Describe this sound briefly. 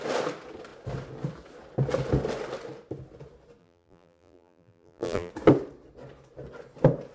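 Cardboard box being handled and closed: a white cardboard insert and the box flaps folded and pushed down.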